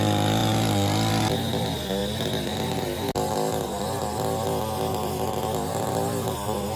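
Small petrol engine of a hand-held cutting machine running at high speed. Its pitch drops a little about a second in and then wavers up and down as it works.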